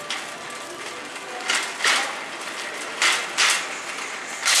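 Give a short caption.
Shopping cart rolling across entrance mats and a tile floor, its wheels and wire frame rattling in several short rough bursts.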